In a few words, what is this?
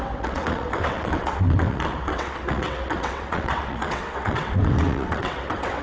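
table tennis ball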